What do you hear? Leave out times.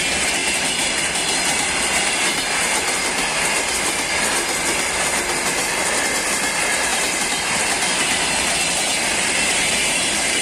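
VL11 electric locomotive approaching with a long freight train, growing louder.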